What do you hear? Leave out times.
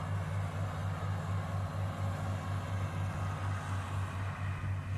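Farm tractor's engine running steadily as it pulls a hay mower along the road: a low, even, throbbing drone.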